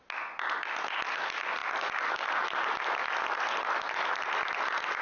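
Audience applause: many hands clapping in a dense, steady patter that breaks out suddenly a moment after a brief silence.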